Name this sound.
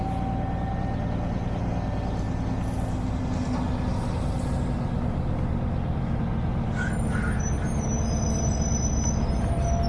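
truck engine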